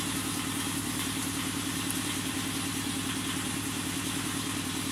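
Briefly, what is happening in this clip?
A motor running steadily at an even pitch, a constant low hum.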